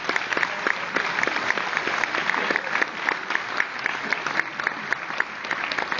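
Audience applauding steadily, with single claps standing out.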